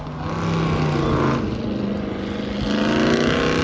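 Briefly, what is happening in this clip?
Tank-style tracked vehicle's engine running as it drives and turns on dirt.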